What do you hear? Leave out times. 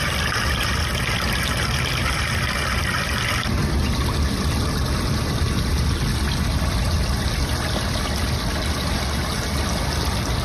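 Dirty carpet-cleaning waste water gushing out of a PVC pipe on a hose into a floor drain grate, splashing steadily.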